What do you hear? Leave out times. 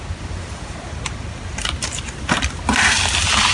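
Clear plastic shrink-wrap being peeled and torn off a new MacBook Air box, crinkling and crackling. It is faint.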